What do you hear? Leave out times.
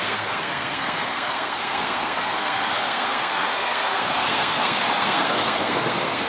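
Steady rushing hiss of outdoor ambience in wet snowfall.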